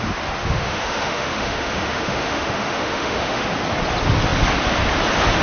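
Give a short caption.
Ocean surf washing onto a rocky beach below, mixed with wind gusting on the microphone.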